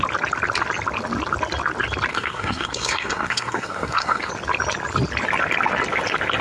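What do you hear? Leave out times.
Water poured from a mug into a wok of fried pumpkin.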